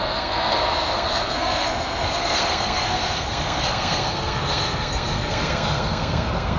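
Jet airliner engines, a steady rush of noise with a faint high whine that sinks slightly in pitch.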